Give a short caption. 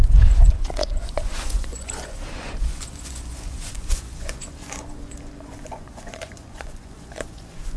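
A Doberman gnawing a raw frozen pig's foot: scattered crunches and clicks of teeth on bone and gristle.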